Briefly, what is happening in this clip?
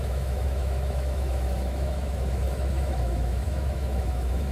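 Bulldozer's diesel engine running steadily under load.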